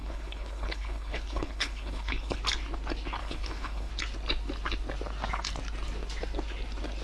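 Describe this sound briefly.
Close-miked eating sounds: biting and chewing braised chicken pieces in sauce, with frequent irregular sharp crunches and wet mouth clicks, over a steady low hum.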